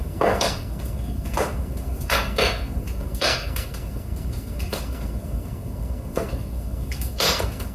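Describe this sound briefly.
Irregular wooden clicks and knocks as parts of a wooden spinning wheel are handled and adjusted during a repair, with about half a dozen sharper knocks standing out among lighter taps, over a low steady rumble.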